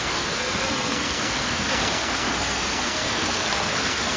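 Steady rush and splatter of water from the spray jets and fountains of a children's splash pool.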